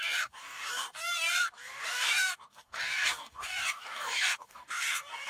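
Chickens squawking loudly and repeatedly as they are caught and held by hand: a run of harsh, pitch-bending calls, several a second with short gaps between bursts.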